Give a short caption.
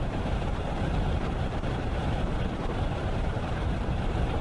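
Steady rush of freefall wind buffeting a skydiver's helmet-camera microphone.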